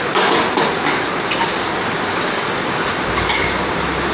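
A few light clinks of kitchen containers and a steel plate, clustered in the first second, with one more about three and a half seconds in, over faint steady room hiss.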